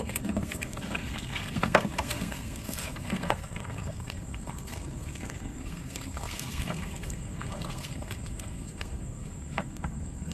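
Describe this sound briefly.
Feet wading through shallow water, with splashes and sloshing over a steady low rumble.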